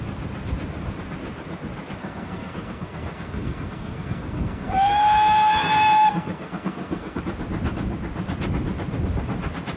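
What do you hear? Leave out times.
GWR 2-8-0T tank locomotive No. 4277 'Hercules' hauling a passenger train, with the steady rumble of its steam exhaust and the train running.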